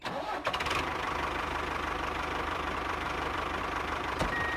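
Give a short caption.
Engine cranking with rapid clicks.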